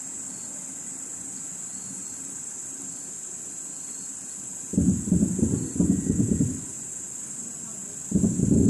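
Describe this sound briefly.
Steady high-pitched chirring of crickets or other night insects.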